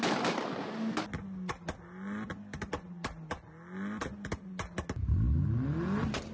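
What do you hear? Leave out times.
Vauxhall Corsa VXRs with loud modified exhausts revved hard, in several short clips cut together.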